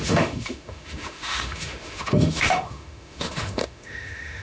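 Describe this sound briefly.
Bath toys being handled and put into a mesh toy-organizer pocket: rustling with a few soft knocks.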